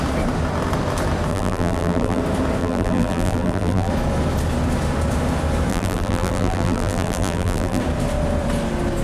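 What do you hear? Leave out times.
Scania N230UD Enviro400 double-decker bus under way, its five-cylinder diesel engine and driveline heard from inside the passenger saloon: a steady low drone with a whine that slides slowly up and down in pitch.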